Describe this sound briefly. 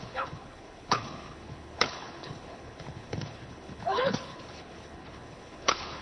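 Badminton racket strings hitting the shuttlecock in a fast doubles rally.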